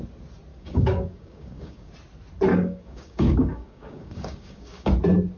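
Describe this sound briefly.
Clothes being handled at a washing machine: fabric rustling and rubbing as garments are pulled from a hamper and shaken out, with irregular soft thumps and knocks.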